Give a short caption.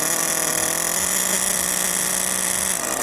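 HPI Savage's nitro engine on a cold first start.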